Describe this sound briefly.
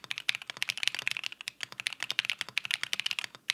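Mode Eighty custom mechanical keyboard with linear switches, heard on polycarbonate and POM plates. First comes a fast, even run of spacebar presses.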